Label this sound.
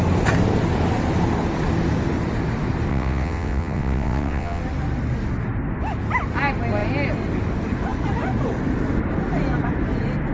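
traffic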